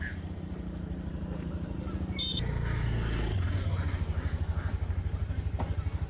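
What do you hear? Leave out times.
A motorbike engine idling close by with an even, rapid putter.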